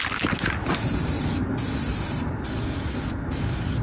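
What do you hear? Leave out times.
Aerosol spray-paint can hissing in short bursts with brief breaks between them, repeated many times as a coat of paint goes onto a metal amplifier chassis.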